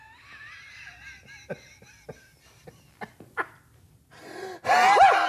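A man laughing: a faint, high, held-back giggle that breaks out into loud laughter about five seconds in, in repeated rising-and-falling 'ha' pulses.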